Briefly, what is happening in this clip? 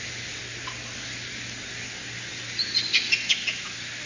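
Animal chirps: a few faint short high chirps.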